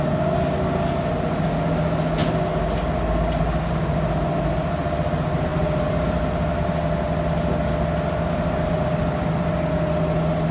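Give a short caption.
An engine running steadily at idle, an even drone with a low and a mid hum, with a few sharp clicks scattered through it.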